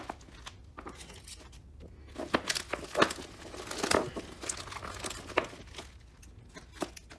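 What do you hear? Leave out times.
Plastic vacuum-bagging film crinkling and rustling as it is handled and pressed over breather cloth and a vacuum port, in irregular bursts with short pauses.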